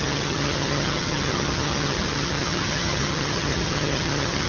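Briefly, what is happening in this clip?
Loud, steady rush of floodwater falling and spraying down a vertical cave shaft, a pitch in spate.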